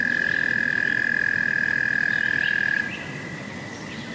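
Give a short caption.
American toads trilling at a pond.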